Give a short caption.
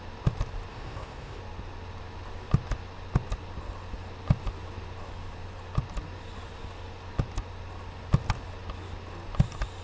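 Computer mouse clicking about a dozen times at irregular intervals over a steady low electrical hum.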